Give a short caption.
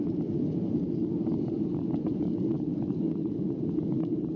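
Steady cabin noise of a jet airliner climbing after takeoff: engine and airflow noise heard from inside the cabin as a loud, deep, even hiss-like rush with no breaks.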